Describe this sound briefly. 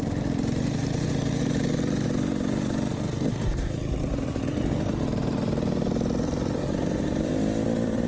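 KTM 300 two-stroke dirt bike engine running under way, its pitch rising and falling with the throttle, heard from on the bike itself.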